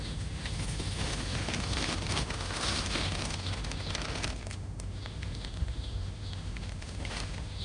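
Rustling in grass and dry leaves, loudest about two to three seconds in, with scattered light clicks. Over the second half come quick runs of short, high chirps, each falling in pitch.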